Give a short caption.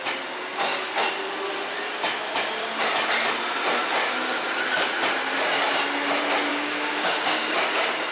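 JR West 205 series electric train pulling out of the platform: its wheels click over the rail joints, faster and faster, with a hum rising in pitch as it gathers speed.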